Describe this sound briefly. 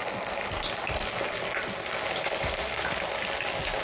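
Pieces of young jackfruit deep-frying in hot oil in a pan: a steady, dense sizzle of bubbling oil with many small crackles.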